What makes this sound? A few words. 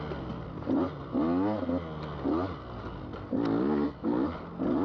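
dirt bike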